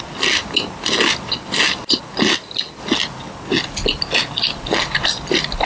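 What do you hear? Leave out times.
Crisp crunching bites and chewing of sauce-glazed Korean fried chicken wings, a dense run of crackling crunches throughout.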